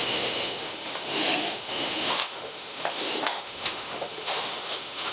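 Footsteps crunching and rustling over dry leaves and broken wood debris on a floor, a run of irregular crackles and clicks, with a loud airy rush in the first half second.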